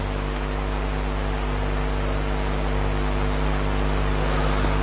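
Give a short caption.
Steady hiss and low electrical hum from an open microphone and sound system, growing slowly louder.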